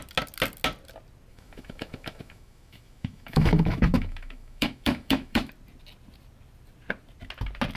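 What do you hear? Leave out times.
Emptying the clear plastic dust bin of a Bissell CleanView bagless vacuum into a cardboard box, with the vacuum switched off: the bin clicks and knocks as it is unlatched and opened, and packed dust and hair tear loose and drop into the box. Irregular sharp clicks and knocks, some in quick runs, alternate with short rustling, crumpling stretches as the clumps are pulled out by hand.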